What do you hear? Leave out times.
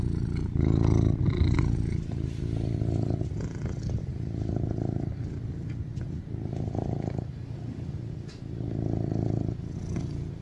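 Tuxedo cat purring right at the microphone.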